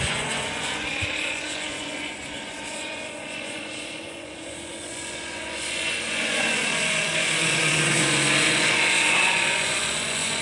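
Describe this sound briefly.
LaHeli Sniper radio-controlled model helicopter in flight: a steady motor-and-rotor whine whose pitch slides up and down as it manoeuvres.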